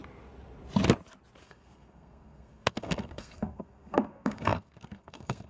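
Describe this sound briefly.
Handling noise from a camera being grabbed and moved around: irregular knocks, bumps and rubbing.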